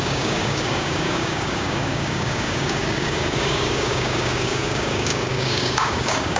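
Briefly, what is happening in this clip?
A steady low background hum, with a few faint knocks of a cleaver cutting roast pork on a round wooden chopping block.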